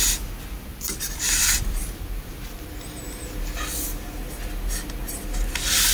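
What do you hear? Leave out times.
Scratchy rubbing or scraping in a few short bursts.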